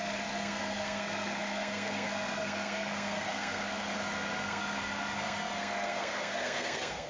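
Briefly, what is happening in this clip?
Hand-held hair dryer running steadily, a continuous blowing rush with a steady motor whine.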